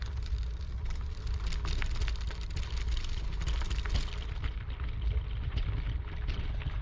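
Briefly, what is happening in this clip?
Wind rumbling on the microphone of a camera carried along a trail, with footsteps crunching through it.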